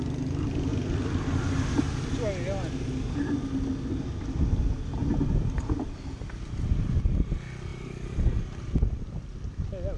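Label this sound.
motorbike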